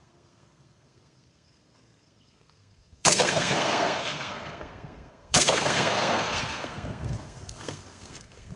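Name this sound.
rifle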